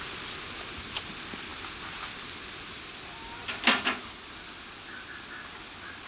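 Dry sticks and brush being handled and gathered, with one sharp crack about three and a half seconds in, over a steady outdoor hiss.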